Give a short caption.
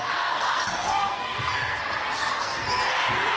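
Basketball game sounds in a gymnasium: a ball dribbling and bouncing on the hardwood under steady crowd noise and chatter, with a couple of abrupt cuts in the sound.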